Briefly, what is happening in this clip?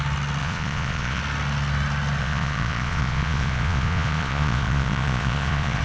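Tractor engine running steadily at an even pitch as the tractor drives a sickle bar mower across a field, growing gradually louder as it comes closer.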